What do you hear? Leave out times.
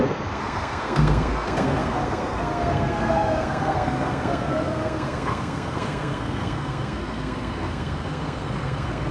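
Yokohama Seaside Line 2000-series rubber-tyred automated guideway train running.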